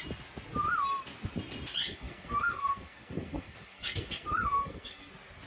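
Cockatiel giving quick high chirps, with a short rising-then-falling whistle repeated three times about two seconds apart, over soft rustling and knocks.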